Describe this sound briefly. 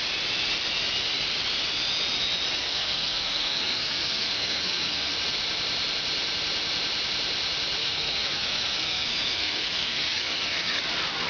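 Zoomie Products Model 66 2x72 belt grinder running on its 1 HP three-phase motor under a variable-frequency drive, the speed set by a potentiometer knob.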